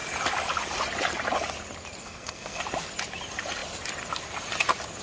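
Bare feet squelching and splashing through wet mud and shallow muddy water in irregular steps, with faint high-pitched chirping in short repeated bursts behind.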